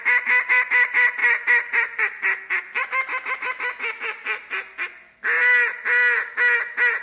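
Handheld duck call blown as a greeter call: a fast run of consecutive duck quacks, about five a second, for about five seconds. After a short break, a second run starts with longer, louder quacks.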